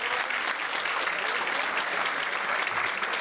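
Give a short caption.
Crowd applauding: steady, dense clapping from the audience and the cast on stage.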